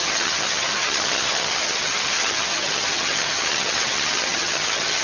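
Steady rain falling, a continuous even hiss.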